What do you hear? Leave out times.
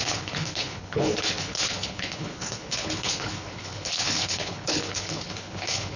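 Steel spatula scraping and clinking against a steel kadai in irregular strokes, stirring curry leaves frying in oil.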